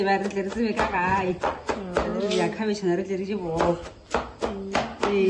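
A kitchen knife chopping cabbage on a cutting board, sharp strikes at an uneven pace of about two or three a second. A voice sings along over the chopping.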